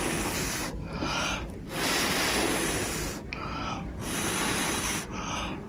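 A person blowing by mouth onto wet acrylic paint to push open a bloom: about four soft breaths out, with short pauses between them.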